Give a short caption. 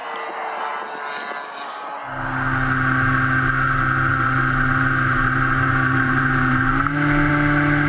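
Model airplane in flight.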